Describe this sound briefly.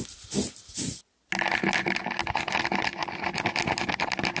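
ASMR trigger sounds close to the microphone: long-nailed fingers scratching the palms in quick, dense strokes.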